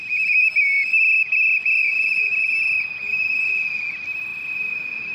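Insects trilling in a loud, steady, high-pitched drone.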